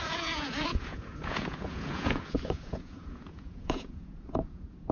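Rustling of tent fabric as the door is pulled open, then footsteps on the forest floor with a few scattered sharp clicks.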